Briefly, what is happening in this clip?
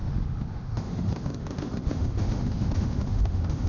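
Rapid-fire barrage of aerial firework shells (a star mine) bursting in quick succession. The booms overlap into a continuous low rumble, with many sharp pops and cracks on top.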